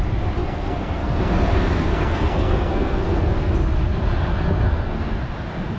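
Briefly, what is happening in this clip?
Street noise heard from a moving bicycle.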